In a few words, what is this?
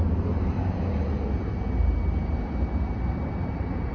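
engine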